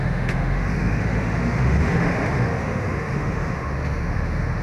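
A large SUV's engine running close by, a steady low sound with a few faint clicks over it.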